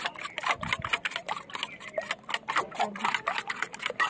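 Spoon beating an egg-white and cornflour batter in a stainless steel bowl, clicking rapidly against the metal at several strokes a second.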